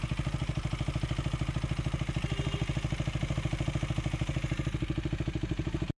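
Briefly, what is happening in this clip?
KTM Duke single-cylinder engine idling steadily through an aftermarket exhaust, a rapid even pulse with no revving.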